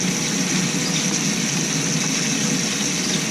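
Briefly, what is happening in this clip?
Bow-mounted electric trolling motor running with a steady hum, with water sounds around the jon boat's hull.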